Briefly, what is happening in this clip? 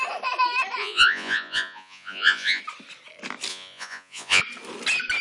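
Small Jack Russell–Pomeranian mix puppy barking.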